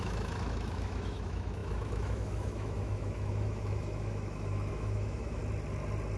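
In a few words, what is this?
tractor engine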